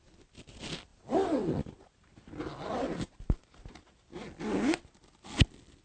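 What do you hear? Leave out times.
Zips on a textile motorcycle airbag rucksack being pulled open and shut, a long run of separate zip strokes, some quick and some drawn out, starting and stopping throughout.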